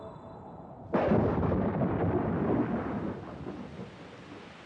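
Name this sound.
thunder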